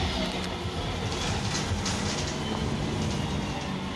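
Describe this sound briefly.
Irisbus Cityclass CNG city bus heard from inside the passenger cabin, its compressed-natural-gas engine running and rising and falling in pitch as the bus accelerates and changes gear.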